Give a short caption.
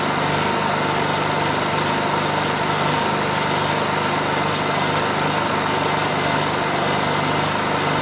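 Honda EU2000i inverter generator's small single-cylinder four-stroke engine running steadily on propane fed through a regulator, with an even, unchanging hum.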